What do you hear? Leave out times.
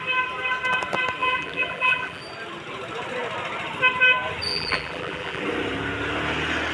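Vehicle horns honking in street traffic.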